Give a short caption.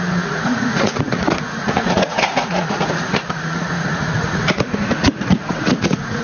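Spice jars being set back into a kitchen drawer: a run of knocks and clatters over a steady hum.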